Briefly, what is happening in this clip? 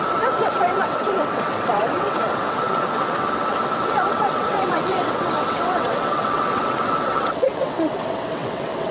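Lift mechanism of a Mack water coaster running with a steady high whine as a boat car climbs past close by, over faint background voices.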